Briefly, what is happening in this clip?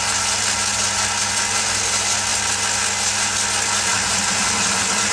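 An old lathe starting up: a knock as it is switched on.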